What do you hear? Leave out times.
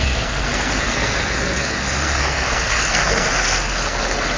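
Small sea waves washing along the shore in a steady wash of noise, with faint low sounds underneath.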